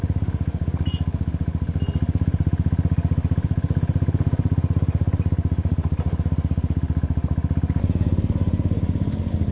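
Motorcycle engine running at low speed on a rough dirt track, its exhaust beating in a steady, rapid, even pulse.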